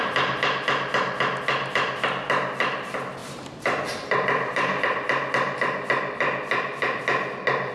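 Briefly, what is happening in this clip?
Kitchen knife shredding cabbage on a wooden cutting board.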